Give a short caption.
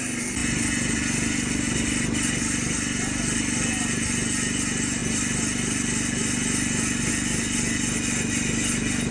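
Electric angle grinder grinding the carved letters of an inscription off a polished granite slab, a steady high whine and hiss, over the steady running of a portable petrol generator that powers it.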